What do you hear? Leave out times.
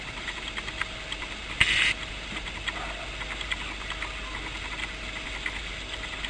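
Puppies at rough play, with three short high yips over a steady background hiss.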